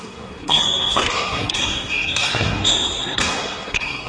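Badminton shoes squeaking sharply again and again on a wooden gym floor as players move in a rally, with a few sharp racket-on-shuttlecock hits among the squeaks. It starts quiet and the squeaking begins under a second in.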